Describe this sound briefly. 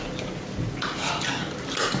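Wet eating sounds of seafood boil and fries: chewing, lip-smacking and finger-licking.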